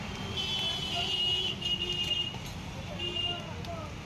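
Steady street traffic rumble and background chatter, with a vehicle horn sounding three times: one long blast, a shorter one, and a brief toot near the end.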